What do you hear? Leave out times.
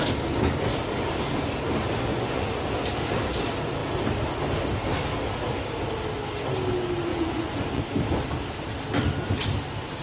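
R62 subway car running through the tunnel.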